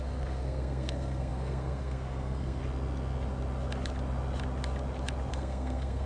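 Single-engine piston airplane engine running with a steady low drone as the plane moves along the runway, growing slightly louder near the end. A few faint sharp ticks are scattered through it.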